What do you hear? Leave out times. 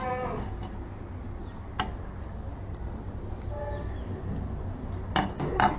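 Metal spatula scraping and clinking in a stone mortar while scooping out crushed garlic, ginger and green chilli paste.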